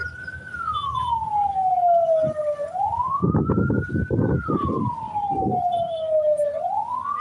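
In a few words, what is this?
siren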